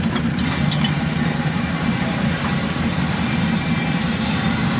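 A vehicle engine running steadily, an unbroken low rumble.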